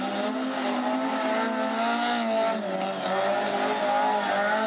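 Classic Hot Rod stock car engine held at high revs, its pitch wavering up and down as the car spins donuts, with the driven wheels spinning and scrubbing the tyres.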